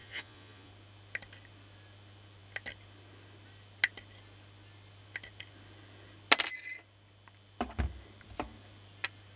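A pointed metal pick scraping and clicking between the copper bars of a power-tool armature's commutator, cleaning out dirt in sparse light strokes over a steady low hum. Near two-thirds through comes a sharper metallic clink with a brief ring, then a few dull knocks as the armature is handled.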